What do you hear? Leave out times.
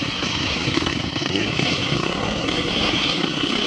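Off-road dirt bike engine riding a dirt trail, its revs rising and falling again and again as the throttle opens and closes.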